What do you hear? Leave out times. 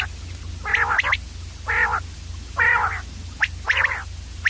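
Common quail calling over and over.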